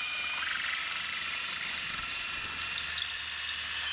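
Cordless drill running under load, boring down through a pressure-treated wooden sill plate into the concrete slab beneath; a steady high motor whine that wavers in pitch and cuts off right at the end. The drill bit comes out hot from the work.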